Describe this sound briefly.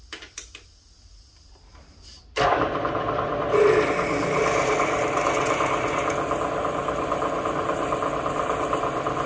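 A few light clicks.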